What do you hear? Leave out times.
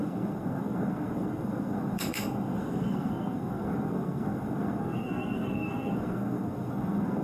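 Steady low background hum of room noise.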